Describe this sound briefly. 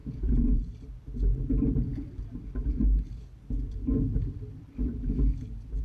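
Rowing shell under way, sculled with two oars.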